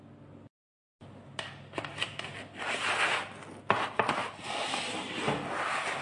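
Pizza slid out of a metal baking tray onto a wooden board: the crust scraping and rubbing against the tray, with clicks and knocks of the tray, the sharpest about three and a half seconds in.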